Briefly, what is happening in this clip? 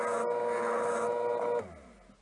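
Wood lathe running with a steady motor whine while a turning tool scrapes across the face of the spinning wooden blank, the scraping hiss swelling and fading with each pass.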